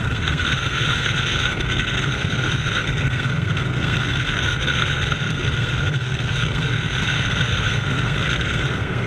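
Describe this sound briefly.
Steady, loud wind rush of skydiving freefall blowing over a helmet-mounted camera's microphone.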